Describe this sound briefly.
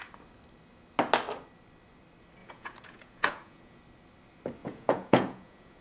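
Steel saw chain clinking and rattling in irregular clicks and a few louder knocks as it is handled and worked back around the drive sprocket and onto the bar of a small chainsaw after being thrown.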